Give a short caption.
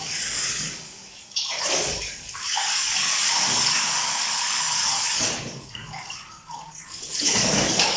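Bathtub filling from the tap: a steady rush of water.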